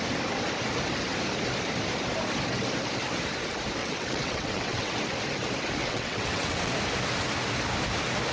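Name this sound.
rain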